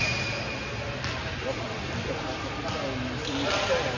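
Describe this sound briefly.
Volleyball bouncing and being struck on a sports-hall floor amid players' shouts and calls, all echoing in the large gym.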